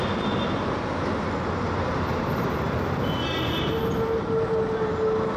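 Motorcycle riding through city traffic, with steady engine and road noise. A single held tone sounds for just under two seconds near the end.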